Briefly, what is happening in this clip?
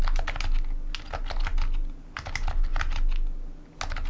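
Continuous typing on a Matrix ME custom keyboard fitted with an EC kit: electro-capacitive, Topre-style switches with 45 g BKE tactile domes under lubed sliders, an FR4 plate and a foam-damped case. The keystrokes come in a dense, uneven stream with a few brief pauses.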